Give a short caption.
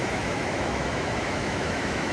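Ocean surf breaking on a rocky shore below, a steady rushing wash.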